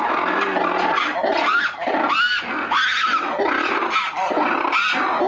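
Red ruffed lemur's loud territorial call: a long series of harsh shrieking calls, about two a second.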